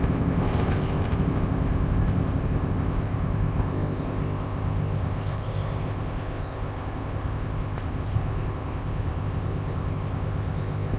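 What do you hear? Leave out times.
Dennis Dart SLF single-deck bus heard from inside the saloon, its diesel engine running steadily under way.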